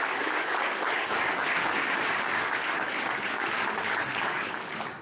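An audience applauding, many hands clapping at once, dying away near the end.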